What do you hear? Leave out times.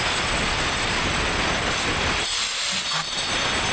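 Handheld electric angle grinder grinding the edge of a granite countertop slab, rounding it over. It gives a steady, high grinding whine with a few brief dips as the disc comes off the stone.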